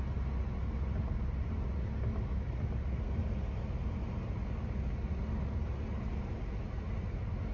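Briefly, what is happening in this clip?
Car driving at speed, steady road and engine rumble heard from inside the cabin.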